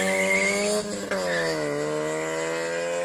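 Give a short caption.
Opel Astra GSI and Opel Calibra 2.0 16v four-cylinder engines accelerating flat out in a drag race.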